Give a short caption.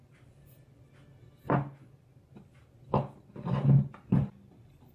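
A few light knocks and clicks of wood being handled.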